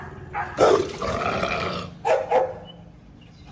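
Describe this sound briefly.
A pit bull-type dog barking and growling fiercely in repeated bouts with short pauses between them, the sound of a dog behaving aggressively, as if wanting to attack.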